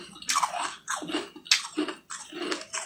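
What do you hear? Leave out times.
Close-up chewing and crunching of mouthfuls of a granular green food, with a metal spoon scooping in a steel bowl.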